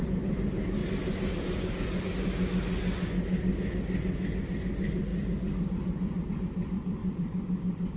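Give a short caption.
WDG-3A diesel locomotive with its ALCO 16-cylinder engine running into the station and passing close by, its low steady engine note growing much louder as it nears.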